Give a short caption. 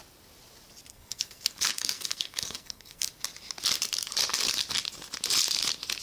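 A Cardfight!! Vanguard booster pack's wrapper being torn open and crinkled by hand, in irregular bursts of crackling and tearing.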